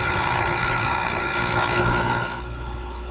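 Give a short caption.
Electric bench chainsaw-chain grinder, its wheel grinding a chain tooth with cooling water running onto the chain: a loud, steady whine.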